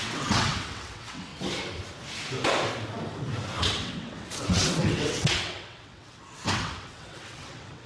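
Sumo wrestlers training: a series of sharp slaps and thuds of bare skin and feet striking, irregularly spaced about a second apart.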